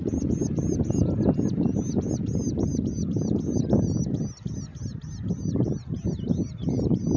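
A woodshrike nestling begging: a rapid series of short, high calls, about four a second. Underneath is a loud low rumbling noise that dips briefly about halfway.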